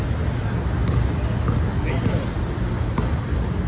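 Basketballs bouncing on an outdoor court, a few sharp thumps about two and three seconds in, with the faint voices of players and a steady low background rumble.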